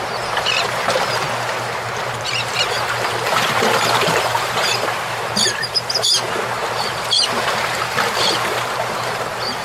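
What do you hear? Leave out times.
Outdoor ambience.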